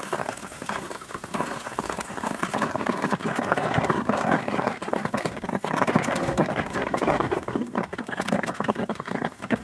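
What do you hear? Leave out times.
Steady rain falling: a dense, even hiss with many small drop ticks throughout.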